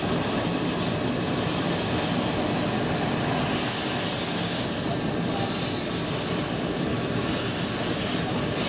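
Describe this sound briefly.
J27 0-6-0 steam locomotive No. 65894 getting under way.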